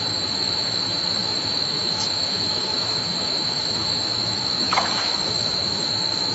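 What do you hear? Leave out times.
Late-summer insect chorus in streamside meadow grass: a steady high trill with a very high, pulsing buzz above it, over a faint trickle of creek water.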